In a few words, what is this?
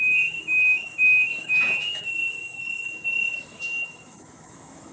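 door chime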